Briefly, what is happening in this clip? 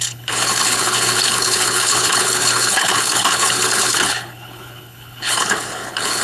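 Homemade Lego shredder crunching and crinkling aluminum foil as the foil is fed through, in several bursts.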